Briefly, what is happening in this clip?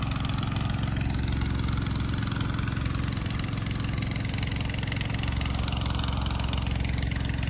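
Diesel engine of a Sumitomo hydraulic excavator idling steadily.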